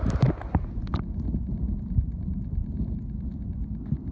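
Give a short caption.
Stream water heard through a submerged camera.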